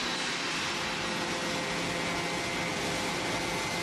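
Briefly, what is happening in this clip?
315-ton hydraulic press running: the hydraulic power unit gives a steady hum and whine over a hiss, changing in tone a few times.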